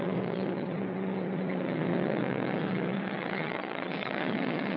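A tank engine running steadily: a constant low drone under an even rushing noise.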